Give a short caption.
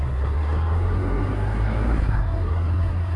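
Motorcycle on the move.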